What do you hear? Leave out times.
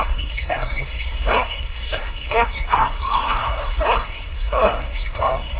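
Beagles baying while running a rabbit: faint.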